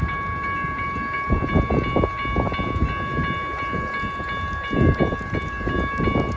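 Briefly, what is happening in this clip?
Railroad grade-crossing warning bells ringing steadily and rapidly while the gates are down and the lights flash.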